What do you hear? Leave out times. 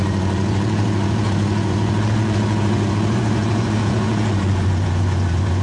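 A 1979 Chrysler 300's 360 small-block V8 idling right after a cold start, having sat unstarted for about three months.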